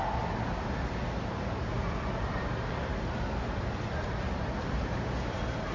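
Steady low rumble of a large exhibition hall's background noise, with a faint murmur of distant voices in it.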